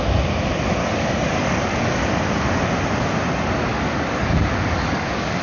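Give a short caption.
Steady wash of ocean surf breaking on a sandy beach, with some wind on the microphone.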